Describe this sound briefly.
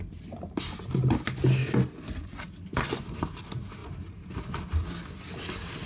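Objects handled on a wooden table: a wooden chess box and a cardboard box are moved and set down, giving scattered clicks and knocks.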